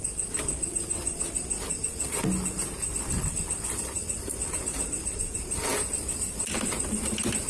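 Scattered small clicks, taps and scratches from baby water monitors' claws and bodies scrabbling over bark-chip substrate and driftwood as they tussle over a mouse, the sharpest few coming close together near the end. Underneath runs a faint, steady, high-pitched whine.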